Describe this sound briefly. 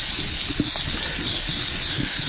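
Wind rumbling on the camera microphone, with small irregular knocks and a steady high hiss.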